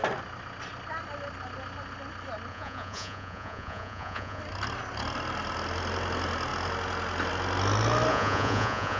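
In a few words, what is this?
tractor engine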